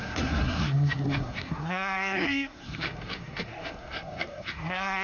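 Sheep bleating: two loud, drawn-out bleats, one about two seconds in and one near the end, with fainter bleats from the flock between them.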